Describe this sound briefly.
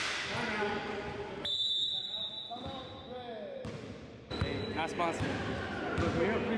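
Basketball game on a hardwood gym floor: the ball bouncing, sneakers squeaking, and players' voices calling out, echoing in the large hall.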